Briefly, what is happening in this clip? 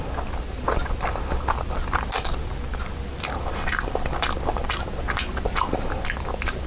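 Close-up eating sounds of a person chewing rice, curry and meat pieces eaten by hand: irregular mouth clicks and smacks all the way through.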